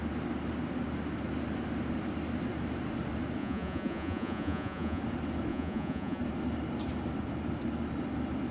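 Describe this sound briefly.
Irish Rail 22000-class diesel multiple unit running steadily under power as it creeps slowly into a siding, giving a constant low diesel drone.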